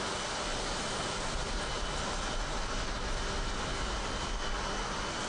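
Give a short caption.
Steady mechanical and washing noise of a Tohoku Shinkansen train creeping slowly through an automatic train-wash machine.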